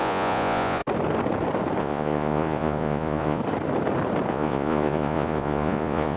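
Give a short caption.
Steady noise of a car driving along a dirt track, heard from inside the car.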